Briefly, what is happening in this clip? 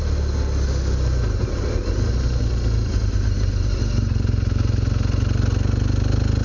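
BMW GS motorcycle engine running under way, heard from the rider's seat with wind and road noise.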